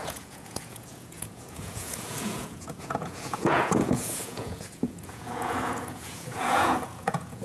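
Gloved hands plugging light-head cable connectors into the plastic output sockets of a luminaire's electrical box: small clicks and handling noise, with one sharp click about three and a half seconds in as a plug seats, then cable and glove rustling.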